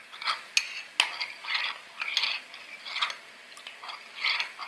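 Metal spoon stirring cornflour and water into a slurry in a glass bowl, scraping and clinking against the glass in quick irregular strokes, with two sharp clinks about a second in.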